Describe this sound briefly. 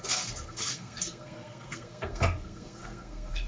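Small splashy ticks at an aquarium's water surface as guppies feed at the top, about half a dozen short bursts over a faint steady hum.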